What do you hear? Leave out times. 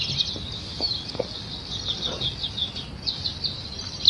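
Birds chirping in clusters of quick high trills.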